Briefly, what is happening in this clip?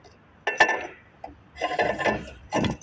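Steel parts of a hydraulic motor clinking and clattering as it is taken apart by hand.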